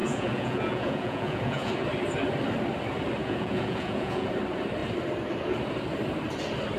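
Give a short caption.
LVS-86K articulated tram running along the track, heard through an open vent window: a continuous rumble of wheels on rail with a steady motor whine and a few scattered clicks.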